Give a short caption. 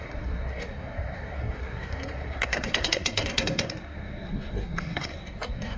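Gas station forecourt at the pump.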